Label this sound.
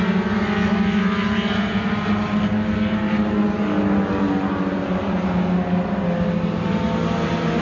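race car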